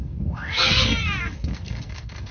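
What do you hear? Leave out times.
Domestic cats yowling and caterwauling in a fight over a female: about five drawn-out calls, several falling in pitch.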